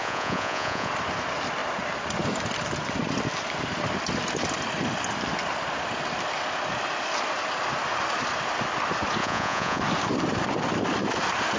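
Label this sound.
street ambience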